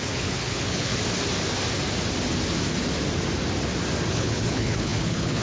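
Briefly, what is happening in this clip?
Steady hiss of falling rain with the low rumble of road traffic underneath.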